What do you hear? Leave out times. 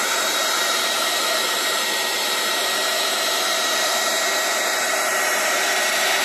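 Handheld craft heat gun running steadily, blowing hot air to dry wet watercolour paint on paper: a rush of air with a steady high whine from its fan motor.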